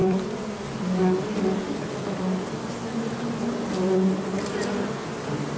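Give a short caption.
Many honeybees buzzing around an open hive frame: a loud, dense hum of overlapping wingbeats that swells and fades as individual bees pass close.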